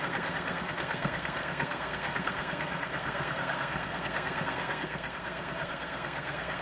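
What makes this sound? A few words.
sewing machine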